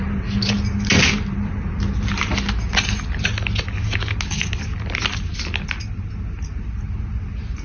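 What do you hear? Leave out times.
Foil sauce sachet crinkling and crackling as it is handled, squeezed and shaken, in a run of short crisp ticks.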